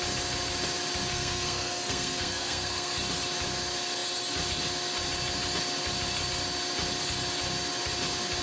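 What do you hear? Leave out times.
Foredom flex-shaft rotary tool with a carbide burr grinding white cedar, held at a steady speed while shaping a decoy head, with a steady whine and the rasp of the burr cutting wood. A vacuum-like dust-collector hum runs under it.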